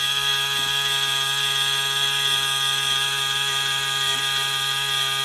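Sandcrawler Droid Factory playset's suction tube running as it draws an R2-D2 figure up into the crawler: a steady humming whir with a hiss over it.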